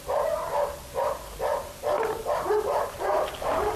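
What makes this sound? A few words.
dog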